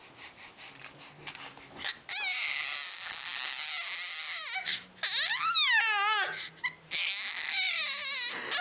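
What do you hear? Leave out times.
A baby's high-pitched squeals.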